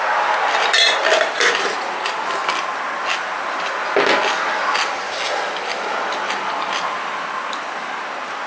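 Crunchy bites into a pickled gherkin and chewing, with a few sharp crunches, the loudest about a second in and another soon after.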